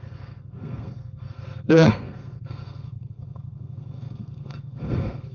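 Honda Africa Twin's parallel-twin engine idling steadily with an even, rapid pulse while the bike waits at a standstill.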